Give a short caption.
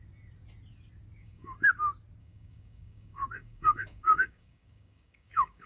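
A series of short whistled notes, each a quick glide up or down, in small groups of two or three.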